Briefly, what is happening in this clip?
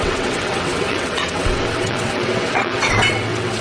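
Cooking oil heating in a hot wok.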